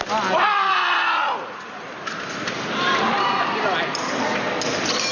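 A few sharp clashes as the fencers' sabre blades meet and a lunging foot lands on the strip, then a loud shout from a fencer just after the touch. More voices follow, with scattered light clicks.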